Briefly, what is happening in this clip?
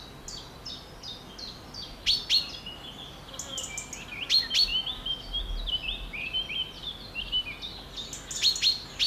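Several birds chirping and singing at once: many short, sharp notes and twittering phrases overlap throughout, over a faint steady background hiss.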